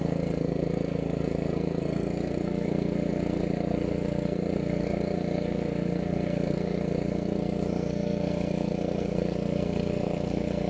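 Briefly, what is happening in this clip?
Small engine of a water pump running steadily.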